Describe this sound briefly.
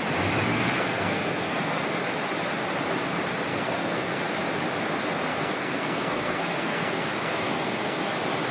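Steady, loud rushing of a large dyno cooling fan blowing air at the car.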